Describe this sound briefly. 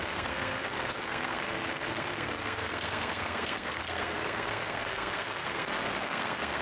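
Steady rain, an even unbroken hiss.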